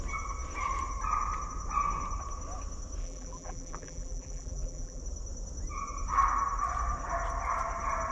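Hunting hounds baying: short repeated bays for the first couple of seconds, then several dogs giving tongue together from about six seconds in. Under them runs a steady high insect drone.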